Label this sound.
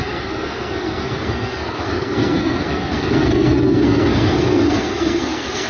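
rumble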